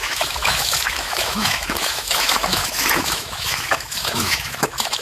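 Shallow, muddy pond water splashing and sloshing irregularly as hands grab at a fish thrashing in it.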